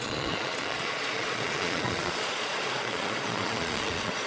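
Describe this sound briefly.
Two KiHa 40 diesel railcars running past close by.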